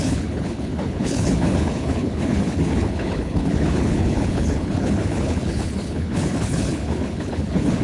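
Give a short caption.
Freight train's tank cars and covered hoppers rolling past close by.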